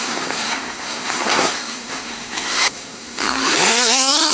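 A zipper on a duvet cover being pulled along in one long stroke, a buzzing rasp whose pitch wavers with the speed of the pull, about three seconds in. Before it there is soft rustling of the bedding fabric.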